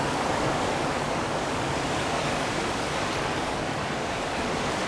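Steady rushing wind noise, with a low flickering rumble of wind on the microphone.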